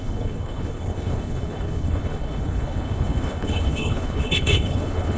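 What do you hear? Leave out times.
Motorcycle running at low speed in town traffic, a steady low rumble.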